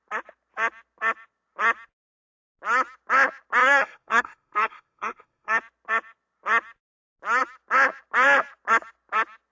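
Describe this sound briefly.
Duck quacking in bursts of about eight to ten quick quacks. Each burst starts loud and fades, with short pauses between the bursts.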